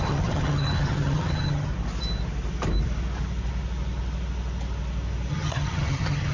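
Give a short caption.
Semi-truck's diesel engine idling with a steady low hum.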